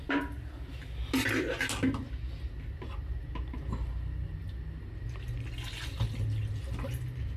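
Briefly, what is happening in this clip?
Water from a kitchen tap running and splashing as a red plastic bowl is rinsed in a steel sink.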